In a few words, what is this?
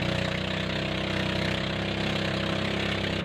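boat engine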